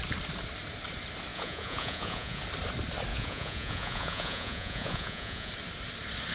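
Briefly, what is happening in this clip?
Wind buffeting the microphone, with water splashing and sloshing as a cast net full of fish is dragged through shallow water to the bank.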